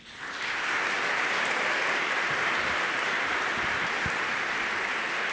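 Audience applauding, starting about half a second in and holding steady.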